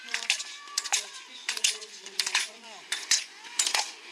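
Rapid, irregular sharp clicks, about three or four a second, as an inline slalom skater with poles runs through the gates: pole tips striking the asphalt and gate poles being hit.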